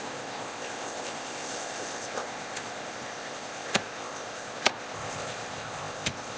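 Steady rush of a flowing stream, with a few sharp knocks of a hand hoe striking the soil in the second half.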